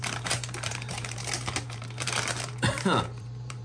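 Plastic potato-chip bag being pulled open and crinkled in the hands, a dense run of crackles for nearly three seconds. A brief vocal sound from the man follows a few seconds in.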